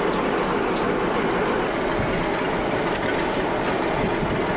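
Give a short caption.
Class 47 diesel locomotive's Sulzer twelve-cylinder engine running with a steady hum as the train draws slowly along the platform.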